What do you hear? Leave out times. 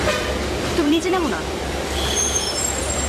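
Street background.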